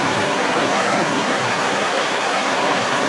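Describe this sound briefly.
Loud, steady rush of a waterfall, Vernal Fall on the Merced River.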